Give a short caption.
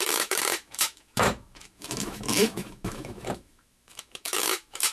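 Tape being pulled off the roll in several rasping strips and pressed onto a cardboard box, with clicks and knocks from the box being handled.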